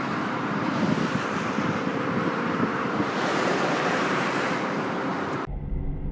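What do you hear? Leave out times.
Multi-lane highway traffic.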